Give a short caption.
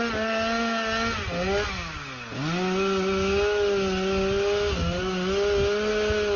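Two-stroke chainsaw running at high revs and cutting into the trunk, its pitch sagging under load several times.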